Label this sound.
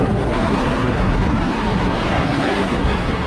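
ocean waves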